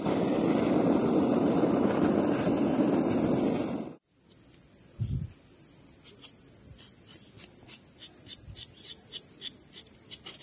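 A gas blowtorch flame hissing steadily while singeing the fur off a squirrel carcass, cut off abruptly about four seconds in. Then a knife blade scrapes the charred fur in quick repeated strokes, heard as rapid light ticks, over a steady high buzz of insects, with a soft thump about a second after the cut.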